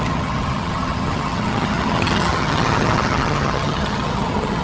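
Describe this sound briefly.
Tractor engine running steadily, heard from inside the cab while the tractor drives across the pasture.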